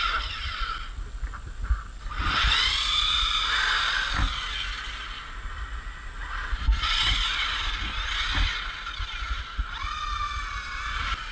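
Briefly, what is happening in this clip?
Electric motors and drivetrains of radio-controlled trucks whining, rising and falling in pitch as they speed up and slow down.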